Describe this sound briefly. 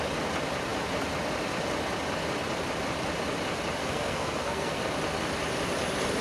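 Steady background rumble of vehicle engines and traffic, unchanging throughout.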